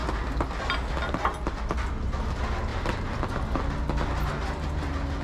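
An engine running steadily, with many irregular clicks and knocks over it.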